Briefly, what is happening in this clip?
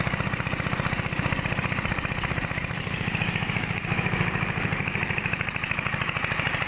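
Small boat's engine running steadily while under way.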